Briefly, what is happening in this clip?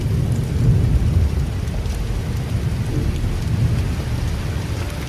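Heavy thunderstorm rain pouring down steadily.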